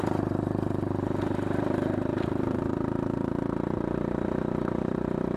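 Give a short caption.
Small motorcycle engine running steadily while riding on a gravel road.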